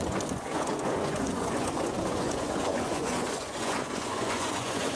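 A ridged plastic sheet used as a sled scraping as it slides down an icy, snowy path: a steady, loud rushing scrape with scattered clicks and knocks.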